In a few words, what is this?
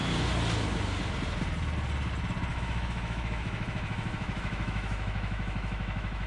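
sawmill engine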